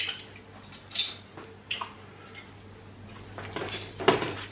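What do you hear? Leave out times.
Kitchen cooking sounds: a stainless saucepan, ladle and bowls clinking and knocking.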